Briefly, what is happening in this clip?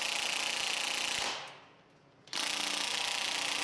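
DeWalt cordless impact wrench hammering on a rear wheel's lug nuts, trying to break them loose.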